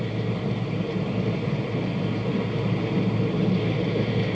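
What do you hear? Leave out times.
Steady low hum with hiss: the background noise of the recording, with no one speaking.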